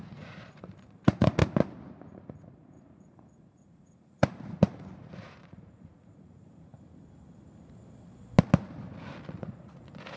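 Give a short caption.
Aerial fireworks shells bursting one after another at irregular intervals: sharp bangs, some in quick clusters of two or three, each trailing off in an echoing rumble.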